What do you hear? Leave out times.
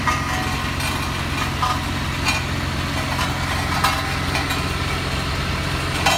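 Engine of a Sakai double-drum ride-on roller running steadily, with scattered light clanks and rattles.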